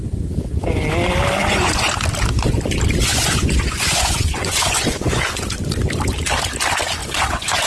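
Water splashing and sloshing as a plastic toy dump truck loaded with wet gravel is pushed through shallow water, with gravel and plastic clattering in many small clicks and a sharper knock about seven seconds in.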